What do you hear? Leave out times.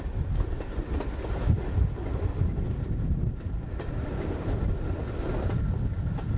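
A steam-hauled passenger train running along the line, heard from an open carriage window: a steady low rumble of the coach on the track, with frequent light clicks from the wheels and rails.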